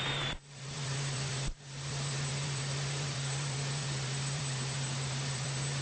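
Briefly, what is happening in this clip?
Diamond DA40 light aircraft's engine and propeller droning steadily in the cockpit, a low hum under a broad hiss.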